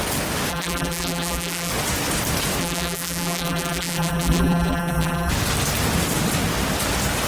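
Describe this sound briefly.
Steady rain pattering on the street and roofs.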